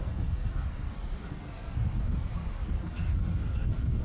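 Wind rumbling and buffeting on the microphone, with a few faint, short chirps that rise and fall in pitch.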